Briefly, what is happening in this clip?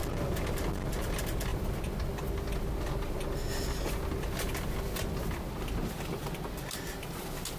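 Steady low road and engine rumble heard inside a moving car.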